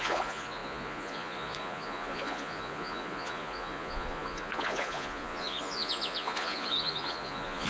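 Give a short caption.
A hooked brown trout splashing and swirling at the surface as it is played on a fly line.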